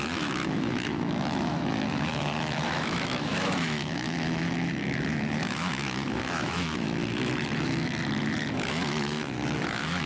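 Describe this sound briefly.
Engines of a pack of racing ATVs (quads) running hard.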